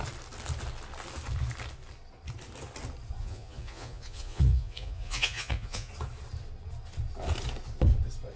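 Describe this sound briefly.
Clear plastic packaging crinkling and rustling as a sealed jersey is handled.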